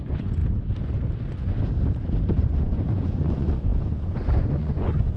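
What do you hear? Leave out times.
Loud, steady wind buffeting the microphone of a camera worn by a rider on a moving horse: a low, rushing rumble with irregular gusts and knocks.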